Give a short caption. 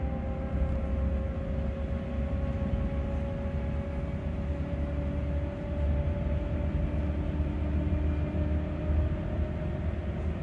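Electric bus drive motor whining from inside the passenger cabin, its pitch climbing slowly as the bus gathers speed, over a steady rumble of road and tyres.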